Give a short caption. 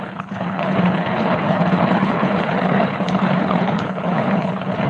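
Water sprayed onto a motorcycle helmet's visor, heard from inside the helmet. After a few light knocks.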